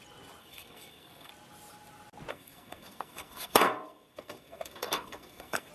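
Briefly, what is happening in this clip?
Light metal clicks from parts being handled in an engine bay.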